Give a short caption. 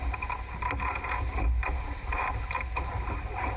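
Water rushing along the hull of a Melges 24 keelboat under sail, with wind rumbling on the microphone and scattered short knocks.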